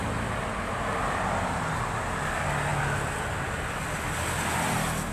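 Road traffic going by: steady road noise, with a passing vehicle's engine hum growing louder midway and then fading.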